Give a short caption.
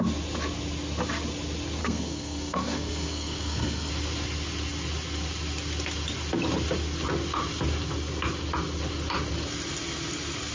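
A kitchen knife chopping enoki mushrooms on a wooden cutting board.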